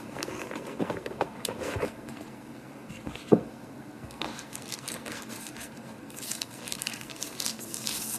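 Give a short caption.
Cardboard phone box being handled and opened.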